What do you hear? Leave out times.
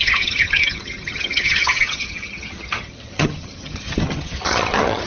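Water from the kitchen sink rushing down a 1.5-inch drain line at an open basement cleanout.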